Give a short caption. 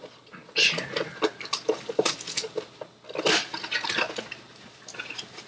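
A Bowman 2020 Mega Box of trading cards being torn open by hand: crinkling wrapping and tearing, rustling cardboard.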